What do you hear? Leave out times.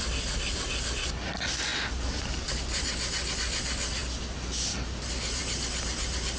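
Pencil sketching on paper.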